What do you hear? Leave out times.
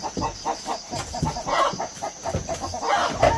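Chickens clucking repeatedly in short calls, over a steady high drone of insects.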